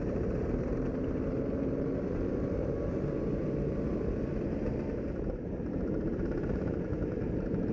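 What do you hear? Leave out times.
Scooter engines running in a moving pack of classic scooters, heard from the rider's own scooter.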